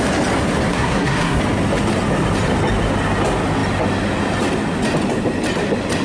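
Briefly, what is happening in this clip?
British Rail Class 31 diesel locomotive with its English Electric 12SVT engine, approaching and passing with its train.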